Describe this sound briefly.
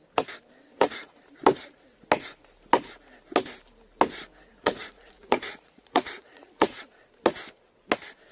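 Small hatchet chopping into a dry dead branch.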